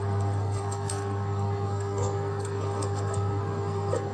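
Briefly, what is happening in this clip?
A steady low hum with a few faint clicks and light taps.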